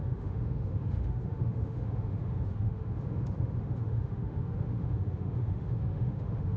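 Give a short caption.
A car driving at highway speed, heard from inside the cabin: a steady low rumble of tyres and engine.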